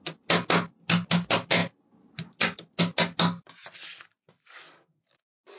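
Small neodymium magnet balls snapping onto a block of magnet balls: about a dozen sharp clicks, some in quick pairs, over the first three and a half seconds, then a few soft rustles.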